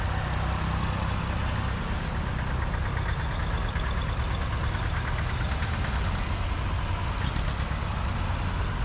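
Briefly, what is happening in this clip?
Engines of vintage farm tractors passing one after another along a road, a continuous low engine hum.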